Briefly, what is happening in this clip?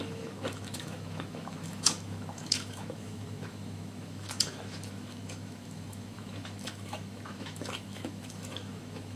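Two people chewing crispy fried banana fritters with chocolate filling: soft chewing with scattered crisp crunches and a few sharper clicks, over a faint steady low hum.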